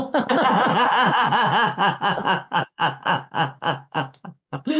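People laughing: a run of quick, evenly spaced laughs, about five a second, weakening over the last couple of seconds.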